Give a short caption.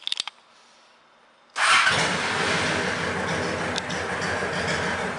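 2007 Honda Shadow 750 Aero's 745 cc V-twin, fitted with Cobra aftermarket pipes, being started.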